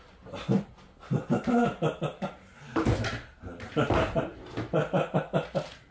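Speech with laughter: a voice talking and chuckling, with two louder bursts about two and a half and three and a half seconds in.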